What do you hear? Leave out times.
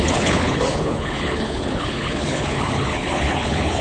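Diesel construction machinery running in a steady heavy rumble with metallic clanking.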